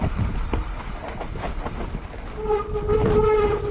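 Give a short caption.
Mountain bike rolling fast down a rough trail.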